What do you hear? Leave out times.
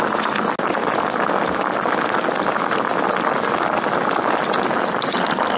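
Seafood hotpot boiling: a steady, dense bubbling, with a few sharp clicks of metal tongs.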